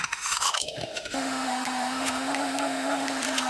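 A plastic vacuum storage bag crinkling and clicking as it is handled and sealed. Then, about one and a half seconds in, a small electric vacuum pump starts and runs with a faint, steady hum, drawing the air out of a filament storage bag.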